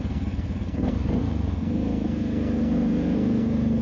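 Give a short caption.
Kawasaki KFX 700 ATV's V-twin engine running while it is ridden, its pitch rising and falling with the throttle, with a few brief clattering knocks.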